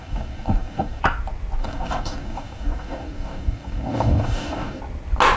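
Plastic case halves of a Fluke 87V multimeter being squeezed and pried apart by hand: faint scattered clicks and rubbing, then one sharp, loud snap near the end as the case comes free.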